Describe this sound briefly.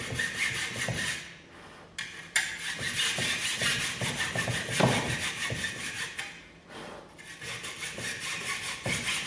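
Hacksaw cutting through a circuit board and its thick copper heat sink in quick back-and-forth strokes.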